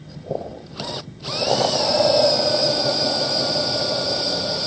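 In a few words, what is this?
ice auger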